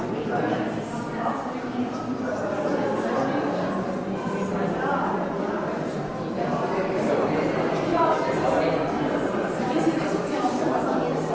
Muzej norosti, Museum des Wahnsinns, Trate, Slovenia - voices